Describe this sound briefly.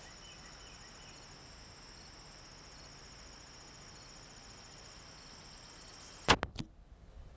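Steady high-pitched chorus of insects.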